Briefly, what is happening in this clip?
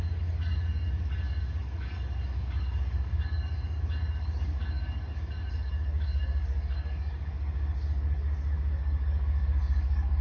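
A stationary rail vehicle's engine idling: a steady low rumble, with a few steady high-pitched tones and faint ticking over it.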